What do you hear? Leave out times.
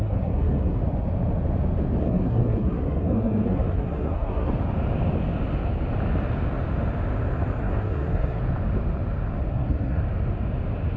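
Car driving.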